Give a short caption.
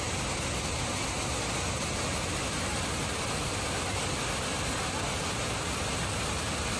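A large waterfall and the rapids below it, rushing in a steady, unbroken wash of water noise.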